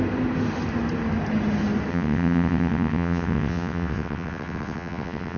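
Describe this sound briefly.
Low rumble of a motor vehicle engine running nearby.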